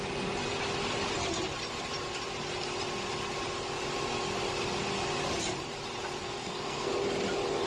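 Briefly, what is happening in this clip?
Diesel engines of a concrete mixer truck and concrete pump running steadily at raised revs while concrete is pumped.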